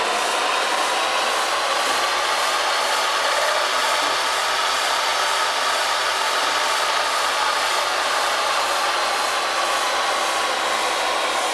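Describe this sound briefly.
Metal lathe cutting steel under coolant, parting the workpiece. It makes a continuous whine of several tones that rises slowly in pitch.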